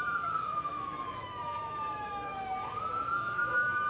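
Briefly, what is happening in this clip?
Ambulance siren wailing slowly.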